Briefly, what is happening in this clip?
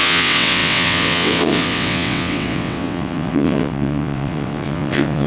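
Ridgid cordless jigsaw cutting a thin fibreboard template sheet.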